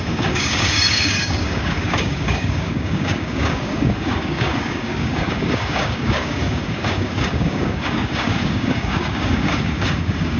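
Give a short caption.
Loaded timber wagons of a long freight train rolling past, a steady rumble with many clicks of wheels over rail joints.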